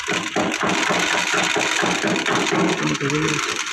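Quick, irregular clicking and crackling from hand work at a tractor-mounted maize planter's seed hopper and metering units, about four or five clicks a second; a man's voice cuts in briefly about three seconds in.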